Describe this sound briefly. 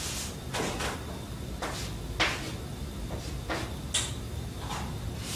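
Chalk writing on a blackboard: short, irregular scratches and taps of the chalk.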